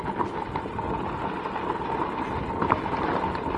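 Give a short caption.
Onewheel XR's tire rolling over loose gravel: a continuous crunchy crackle of small stones, with the hub motor's steady whine underneath.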